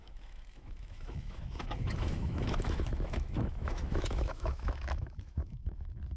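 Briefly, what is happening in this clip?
Mountain bike descending a rough dirt and root trail.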